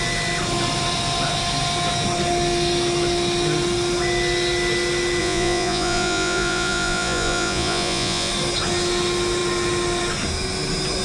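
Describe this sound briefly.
CNC router running.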